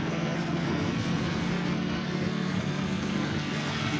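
Steady drone of a moving road vehicle: a low engine hum over constant road noise, unchanging throughout.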